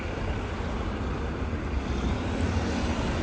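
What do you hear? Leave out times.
Road traffic on a busy town street: a steady rumble of engines and tyres.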